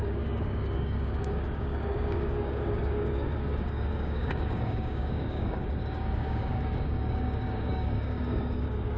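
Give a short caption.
Can-Am ATV engine running steadily while riding a rough grass-and-dirt track, with a heavy low rumble.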